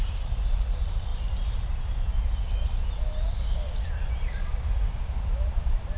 Berlin, Buch, Mittelbruch / Torfstich - wetland, nature reserve
10:00 Berlin, Buch, Mittelbruch / Torfstich 1
19 June 2020, 10:00